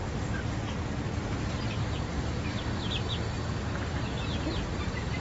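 Young chickens peeping: short, high, falling chirps, often in twos or threes, scattered throughout, over a faint steady hum.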